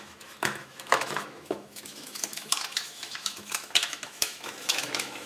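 Small hard plastic parts of a Kinder Surprise toy being handled and set down: an irregular run of short clicks and clatters.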